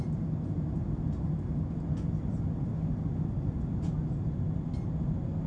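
Cabin noise of a Boeing 787-10 airliner in cruise: a steady low rumble of its Rolls-Royce Trent 1000 engines and rushing airflow, heard from a window seat over the wing, with a few faint clicks.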